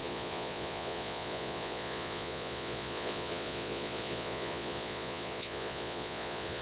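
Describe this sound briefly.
Outdoor ambience.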